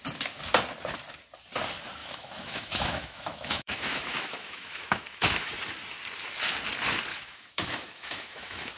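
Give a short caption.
Dry leaves and plant stems rustling and crunching.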